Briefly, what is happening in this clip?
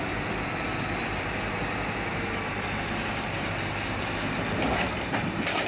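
Heavy equipment engine running steadily at a constant hum.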